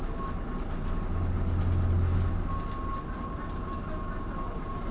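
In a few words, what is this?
bus engine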